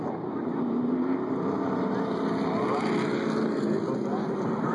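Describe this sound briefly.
Race car engines running steadily as a group of cars circles the oval past the grandstand at pace speed, with a public-address announcer's voice faintly underneath.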